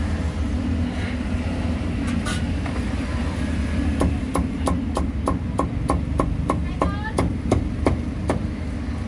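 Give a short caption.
Steel cleaver chopping crispy roast pork on a thick wooden chopping block.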